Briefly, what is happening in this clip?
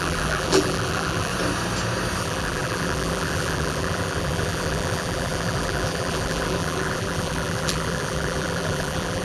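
A tractor's 6.6-litre six-cylinder diesel engine, the JCB Fastrac 4220's, running steadily.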